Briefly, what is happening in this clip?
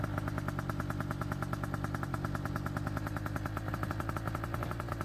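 Gilera Runner 180 scooter's two-stroke engine idling through a DDL expansion-chamber tuning exhaust, with an even, rapid pulsing exhaust note. It is the engine's first run on the new pipe, fed by a 34 mm carburettor.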